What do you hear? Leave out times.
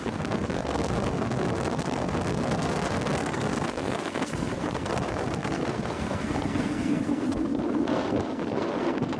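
Wind rushing over the microphone and road noise from moving at downhill speed on asphalt.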